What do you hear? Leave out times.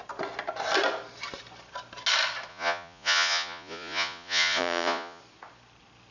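Hand tools working the screws and removing the plastic chain-drive side cover of a DeWalt DW735 planer.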